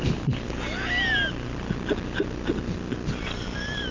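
A faint animal call: one short cry that rises and falls about a second in, and a brief chirp near the end, among a few light knocks.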